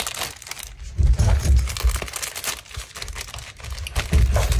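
Clear plastic packaging bag crinkling and rustling as a phone case is slid into it and the bag is handled, with a few soft low knocks from the handling.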